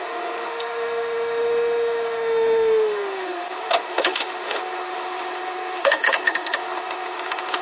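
Steel pipe clamps knocking and clanking as they are laid across a glued-up wooden panel and their jaws set, in two quick clusters of knocks about two seconds apart. Underneath runs a steady machine hum, one tone of which slides down and stops about three seconds in.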